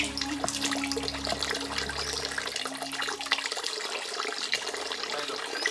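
Water poured from a plastic mug over a person's head, splashing and trickling down onto a concrete floor while a hand rubs the wet hair.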